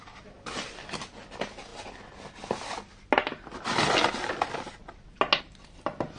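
Paper packaging rustling and crinkling as hands rummage through a parcel, with a few light clicks; the loudest rustle comes about three and a half seconds in.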